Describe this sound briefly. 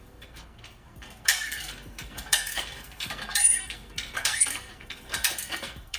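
Irregular metallic clanks, clicks and knocks of tools and engine parts during removal of the engine from the car on a hoist.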